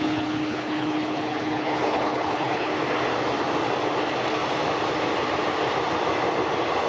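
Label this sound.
diesel locomotive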